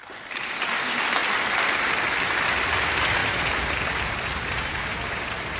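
Concert hall audience breaking into loud applause a moment in, rising quickly out of silence and then holding steady.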